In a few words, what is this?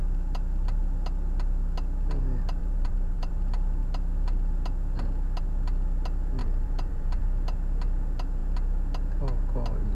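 turn signal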